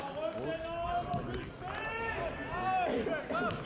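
Men's voices shouting calls across a football pitch while play goes on, in rising and falling arcs, loudest in the second half, with a few short knocks among them.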